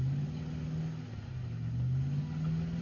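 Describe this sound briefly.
Off-road 4x4's engine revving up and dropping back again and again.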